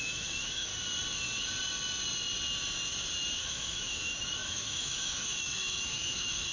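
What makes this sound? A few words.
RC helicopter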